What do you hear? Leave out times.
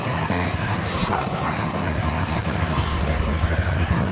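Diesel locomotive engine drone as it pulls a train of covered hopper cars past, with the cars rolling along the rails.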